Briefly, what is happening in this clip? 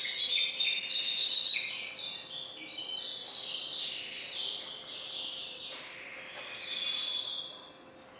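Goldfinch × canary mule, a hybrid sired by a Balkan goldfinch, singing: long phrases of fast, high trills and twittering broken by short pauses.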